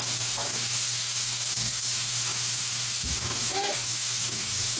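Pancake batter sizzling steadily in a hot pan, with two light clicks about two seconds in.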